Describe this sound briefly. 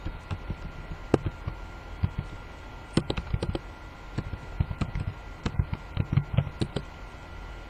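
Scattered clicks of a computer mouse and keyboard, irregular and sometimes in quick runs, over a faint steady electrical hum.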